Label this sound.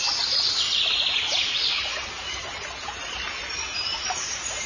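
bird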